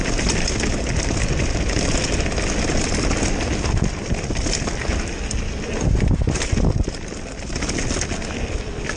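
Mountain bike descending a dirt trail at speed: tyres rumbling over the ground and the bike rattling with many sharp clicks, with wind buffeting the mounted camera's microphone. Heavy thumps come about four seconds in, and three more between six and seven seconds in, as the bike hits bumps.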